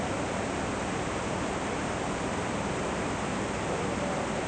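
Rushing floodwater of a swollen, churning river: a steady, loud, even rush with no break.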